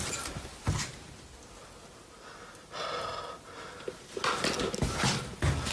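Footsteps on a wooden corridor floor: a quick run of thuds and knocks starting about four and a half seconds in, after a near-silent stretch broken by a single knock and a faint breath.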